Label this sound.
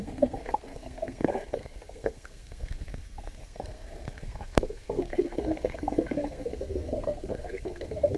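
water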